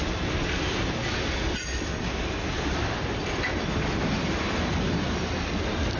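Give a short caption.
Autorack freight cars rolling past close by: a steady rumble of steel wheels on the rails, with clickety-clack over the joints and wheel squeal now and then.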